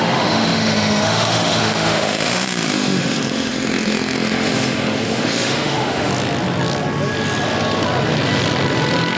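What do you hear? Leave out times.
Several 110cc four-stroke, single-cylinder automatic-clutch youth dirt bikes racing on a motocross track. Their engines rev up and down through jumps and corners, the pitch rising and falling as bikes pass.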